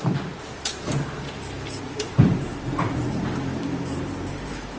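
Light knocks and taps of drawing pencils being set down and picked up on a wooden table, with the loudest knock about two and a half seconds in.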